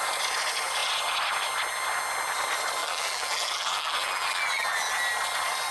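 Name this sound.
air compressor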